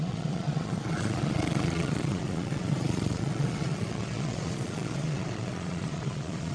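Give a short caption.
A pack of quarter midget race cars running their small Honda engines at racing speed, a steady buzzing drone.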